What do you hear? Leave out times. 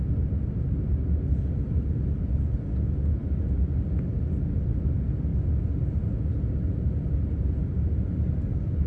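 Steady low rumble of an airliner's cabin noise, engines and rushing air heard from inside the cabin as the plane descends on its approach to land.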